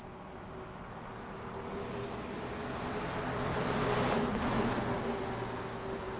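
Busy street traffic, with one motor vehicle passing close: its engine hum and tyre noise swell to a peak about halfway through, then fade away near the end.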